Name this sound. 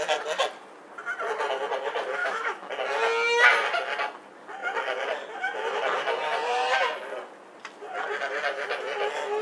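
duck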